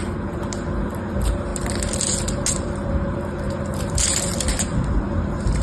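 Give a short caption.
Craft knife blade scoring and carving into a bar of soap, crisp scratchy cuts in short irregular bursts as small soap cubes crumble off, over a steady low hum.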